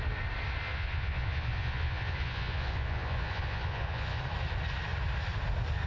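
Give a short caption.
Airbus A330-200 airliner's turbofan engines at high thrust on the takeoff roll.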